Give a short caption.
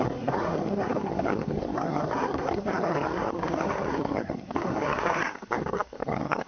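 Strong wind buffeting the camera microphone.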